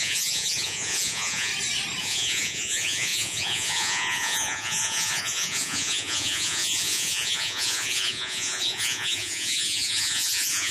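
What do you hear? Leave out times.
Dense, continuous high-pitched chirping and squeaking from many caged birds together.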